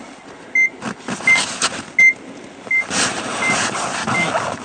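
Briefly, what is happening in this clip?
Avalanche transceiver (ARVA) in search mode, beeping as it picks up a buried transmitter.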